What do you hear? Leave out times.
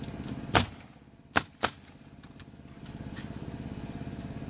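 Pneumatic roofing nailer driving nails through asphalt shingles.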